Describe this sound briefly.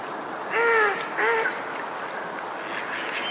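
Sea waves washing and splashing over shoreline rocks, with now and then a sharp splash.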